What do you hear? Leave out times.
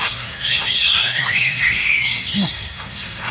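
Insects droning steadily at a high pitch.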